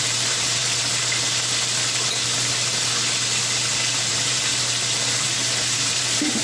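Thin chicken breast frying in hot oil, a steady sizzle throughout. A light click about two seconds in and a short clatter near the end.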